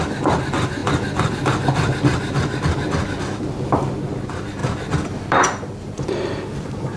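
Chef's knife slicing cured wild boar ham into thin strips on a wooden cutting board: a steady run of quick, light cutting strokes with the blade rubbing on the wood, and a few sharper knocks of the blade on the board, the loudest just before five and a half seconds in.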